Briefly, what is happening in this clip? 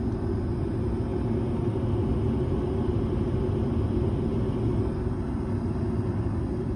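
Gas furnace running: a steady low rumble of the burners firing and the fans turning. The burners are firing on gas pressure set too high, 4.3 inches of water column against the valve's 3.5 maximum.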